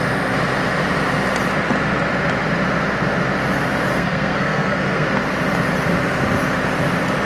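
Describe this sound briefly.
Kobelco excavator's diesel engine running steadily at idle.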